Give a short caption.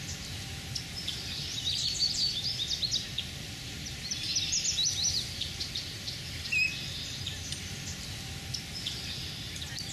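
Several songbirds singing at once, their songs overlapping throughout, with a few short, sharp chirps standing out at intervals.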